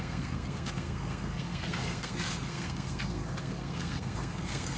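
A vehicle engine idling steadily, with a few short scuffs and knocks from the elephant calf's metal transport crate.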